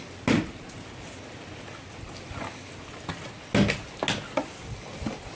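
Plastic bottle landing on a wooden board in bottle flips: a sharp knock under half a second in, then a louder knock about three and a half seconds in, followed by a few smaller knocks as it bounces and tips.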